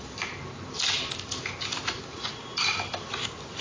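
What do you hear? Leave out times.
Thin clear plastic mold crackling and clicking as it is squeezed and peeled away from slime: a run of irregular sharp clicks.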